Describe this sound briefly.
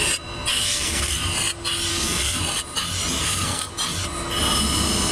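Metal spinning lathe: a forming roller rubbing and scraping against a spinning sheet-metal dome, with a steady high whine under the scraping. The sound cuts out briefly many times during the first two-thirds.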